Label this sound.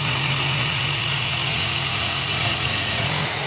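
jigsaw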